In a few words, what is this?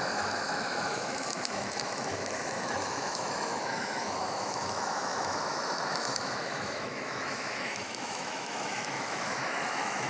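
blowtorch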